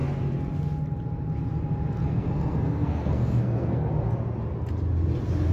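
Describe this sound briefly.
Road traffic from the adjacent street.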